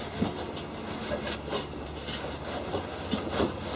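Rubbing, scraping and light knocks of wheel-arch sound insulation being pushed by hand up into the front wheel arch, in scattered short bursts.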